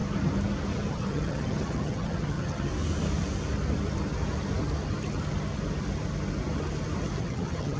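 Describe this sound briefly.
Steady rushing background noise with a low hum underneath; no clear birdsong stands out.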